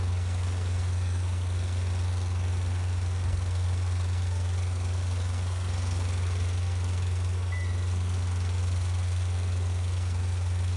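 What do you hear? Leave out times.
Side lifter's engine running steadily at a constant speed, powering the hydraulic lifting arms as they move.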